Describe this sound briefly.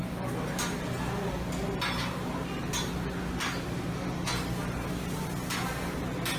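Food sizzling on a large round Mongolian barbecue griddle while metal spatulas scrape and clack against the griddle surface in irregular strokes, over a steady low hum.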